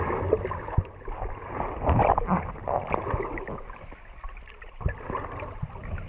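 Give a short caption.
Muffled sloshing and gurgling of seawater around a camera held just under the surface, coming in irregular surges.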